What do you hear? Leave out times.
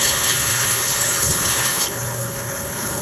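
Airbrush spraying nail paint through a stencil.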